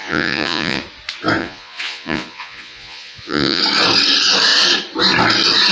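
Pigs grunting and squealing in short irregular calls, louder and denser from about three and a half seconds in, then cutting off suddenly near the end.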